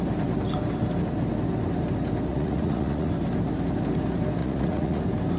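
Steady outdoor background noise, a low even rumble with no distinct events.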